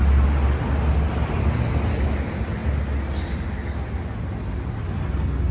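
Outdoor urban ambience with a loud, steady low rumble, loudest in the first second.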